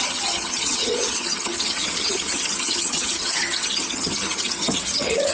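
Hot oil sizzling steadily as battered fritters deep-fry in a kadai, a continuous bright hiss.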